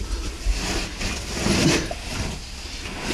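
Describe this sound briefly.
Scraping and rustling of clothing and a gear bag against rock as a caver crawls through a tight squeeze, over a low rumble.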